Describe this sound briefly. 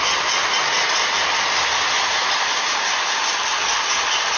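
Lionel Nickel Plate Special O-gauge toy steam locomotive and tender running steadily around FasTrack, a continuous, even rattle of the motor and wheels on the track.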